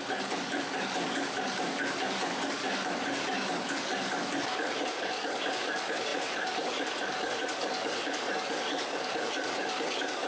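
Three-cylinder Callesen 427 CO marine engine running with a rapid, even mechanical beat; the sound stops abruptly near the end.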